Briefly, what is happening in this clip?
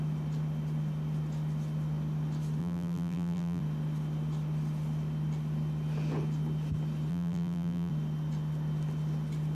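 A steady low hum.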